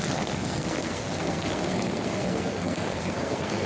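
Rain falling steadily on a wet paved street: a faint, even hiss of drops and splashes.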